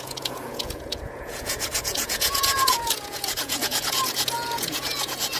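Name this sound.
scraping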